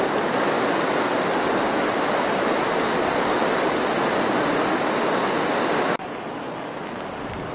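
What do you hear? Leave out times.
Fast-moving floodwater rushing in a steady noisy wash with no distinct splashes.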